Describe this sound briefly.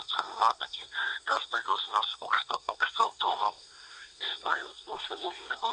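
Only speech: a voice talking with a few short pauses, with the thin, narrow-band sound of a radio broadcast or phone line.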